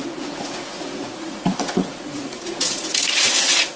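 Clear plastic food container being handled and set down on a countertop: two light knocks, then about a second of loud rustling scrape near the end.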